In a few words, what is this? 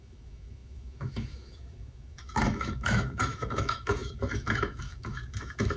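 spray bottle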